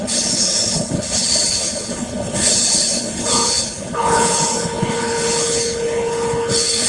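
Express train running at speed through a curve, heard from an open coach door: steady wheel-and-rail rumble with a hiss that swells and fades, and high squealing tones from the wheels on the curve that come and go, held longest in the second half.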